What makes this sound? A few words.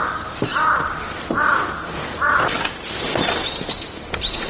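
bird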